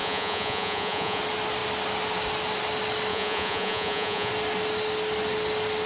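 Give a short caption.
Rowenta vacuum cleaner running steadily: a loud rushing of air with a constant whine from the motor.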